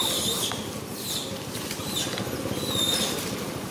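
Long-tailed macaques giving short, high squeaks roughly every half second, with one sharp tick under a second in.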